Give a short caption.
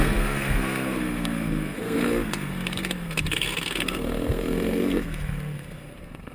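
Suzuki RM-Z250 four-stroke motocross engine, heard from a helmet camera, revving up and falling back again and again as the rider accelerates and shifts around the track.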